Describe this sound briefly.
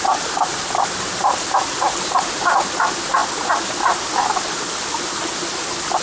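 Tago's frogs calling.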